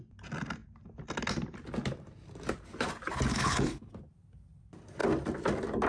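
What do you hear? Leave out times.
Toy packaging being handled and opened by hand.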